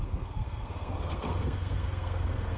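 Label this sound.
motorcycle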